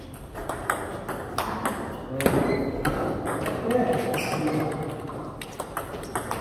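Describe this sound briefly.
Table tennis ball clicking off bats and bouncing on the table during serve-and-receive practice: many sharp, uneven ticks in quick bunches, with a large hall's echo behind them.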